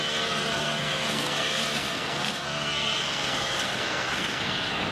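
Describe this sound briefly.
Petrol brushcutter engine running steadily at high revs, its pitch wavering slightly as the load changes while it cuts grass.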